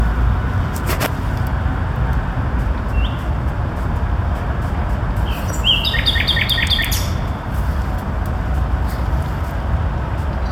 Soundscapes > Nature
Nightingale Singing in a Park, recorded with a phone
forest, spring, Singing, bird, Nightingale, birdsong, nature, vocalize, field-recording